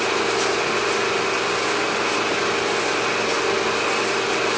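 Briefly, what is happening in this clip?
Steady, unchanging machine-like drone: a low hum with a hiss over it.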